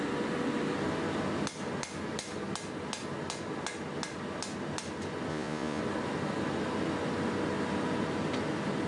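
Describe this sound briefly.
Hammer forging a pattern-welded steel sword blade on an anvil.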